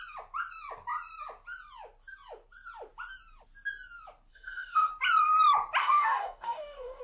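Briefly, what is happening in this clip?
A puppy crying.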